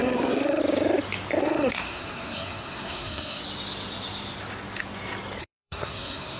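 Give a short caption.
Four-week-old Parson Russell Terrier puppies growling as they play-fight, in short rough bursts.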